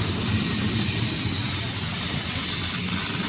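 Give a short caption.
Electric arc welding on heavy steel plate: a steady hiss from the arc.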